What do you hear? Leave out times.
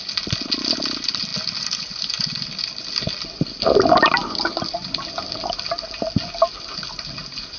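Underwater sound through a diving camera: a steady high whine under scattered crackling and bubbling.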